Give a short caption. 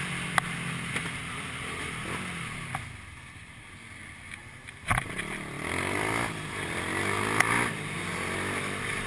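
Motorcycle engines accelerating through the gears, the pitch rising and dropping again and again, over wind rush on the bike-mounted microphone.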